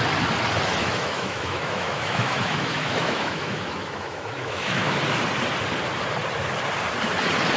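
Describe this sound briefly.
Ocean surf breaking and washing up a sandy beach: a steady rush that swells and eases with each incoming wave.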